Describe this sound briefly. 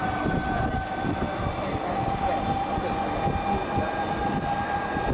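Open-sided electric tourist cart driving along, its motor whining steadily and creeping up in pitch as it gathers speed, over road rumble and wind buffeting the microphone.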